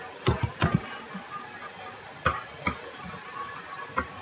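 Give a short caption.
Computer keyboard and mouse clicks.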